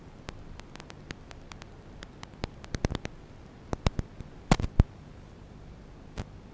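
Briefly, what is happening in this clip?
Steady static hiss broken by irregular sharp crackles and pops.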